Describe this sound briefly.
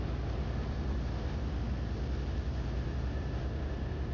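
Helicopter in flight, heard from inside the cabin: a steady, loud low drone of rotor and engine under a constant rushing noise.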